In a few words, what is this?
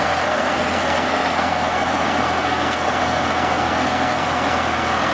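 tractor engine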